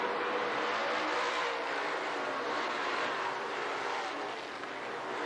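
Race-car engines running on a short oval track, a steady dense engine noise that gets somewhat quieter over the last second or two.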